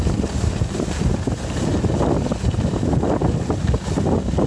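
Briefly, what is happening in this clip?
Wind rushing over a phone's microphone during a ski run: a continuous low rumble that surges and eases in gusts.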